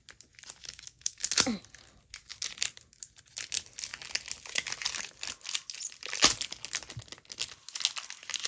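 Foil wrapper of a Pokémon trading-card booster pack crinkling and tearing as the pack is opened by hand and the cards are pulled out, in irregular crackles with a sharp louder crinkle about six seconds in.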